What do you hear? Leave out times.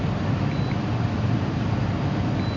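Steady mechanical drone with hiss, unchanging in level and pitch, its weight in a low rumble.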